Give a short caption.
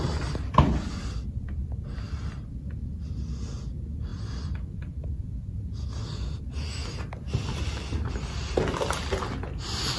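Person moving through a rocky mine tunnel: repeated breaths and scuffing steps on rock and grit.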